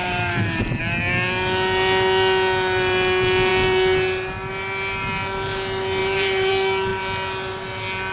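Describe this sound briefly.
OS Engines 55AX two-stroke glow engine of a U Can Do 46 aerobatic RC plane running in flight with a steady pitch.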